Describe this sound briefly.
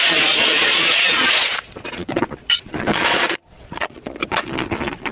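Drill driving a 4-inch hole saw into a truck's sheet-metal radiator core support, cutting in short bursts with metal grinding and chatter.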